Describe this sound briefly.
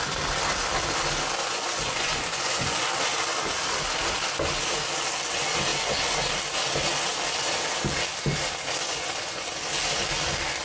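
Food frying in a hot pan: a steady sizzling hiss dotted with many small pops.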